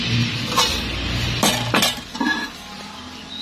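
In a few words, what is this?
metal clink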